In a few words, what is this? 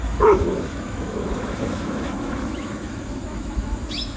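dog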